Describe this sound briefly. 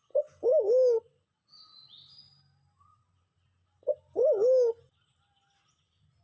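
Sulawesi black pigeon (Turacoena manadensis) calling.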